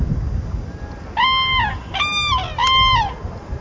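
Common cranes calling: three loud trumpeting calls in quick succession, starting about one and a half seconds in, each a clear level note that dips at its end.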